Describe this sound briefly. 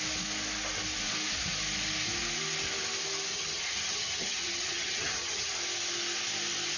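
Minced beef frying with chopped garlic in hot olive oil in a stainless steel saucepan while it is stirred.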